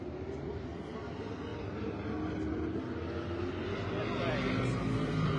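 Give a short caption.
Limited late model stock car engines running around the oval. Their pitch rises and falls, and the sound swells and fades several times as the cars pass.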